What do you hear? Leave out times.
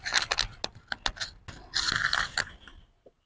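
Knife cutting a tomato held in the hand, with the pieces dropped into a stainless-steel mixer jar: short, irregular cutting sounds and clicks.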